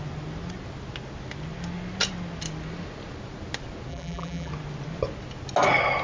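Light clicks and taps of parts and tools being handled, then about five and a half seconds in one sharp clank that rings briefly, like a tool set down hard.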